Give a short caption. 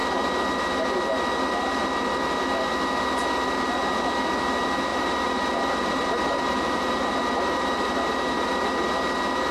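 Ampex VR-1200-C two-inch quadruplex videotape recorder running in playback: a steady whine from its spinning headwheel, with several fixed tones over an even machine hiss.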